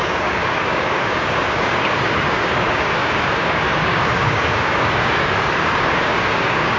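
Steady rushing noise with no distinct events, even and unchanging throughout.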